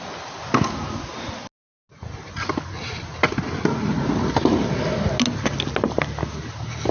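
Stunt scooters clacking and knocking on asphalt and a skate ramp: one sharp hit about half a second in, then many irregular clacks after a half-second gap of silence.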